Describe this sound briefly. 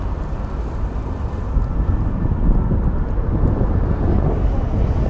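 Road traffic passing on a cobbled city street.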